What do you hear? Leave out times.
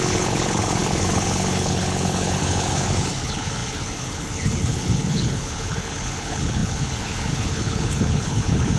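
International IC CE school bus driving up and stopping close by, its engine running throughout.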